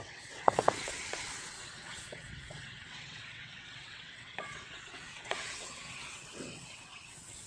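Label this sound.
frying food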